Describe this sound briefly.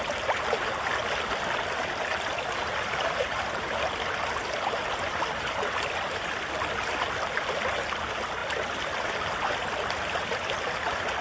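River water rushing over shallow, rocky rapids: a steady, even rush that holds without change.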